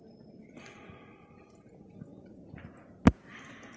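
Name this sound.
cave ambience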